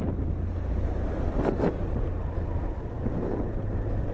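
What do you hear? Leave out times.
Honda Livo's 110 cc single-cylinder four-stroke engine running steadily on the move, a constant low hum under rushing ride noise.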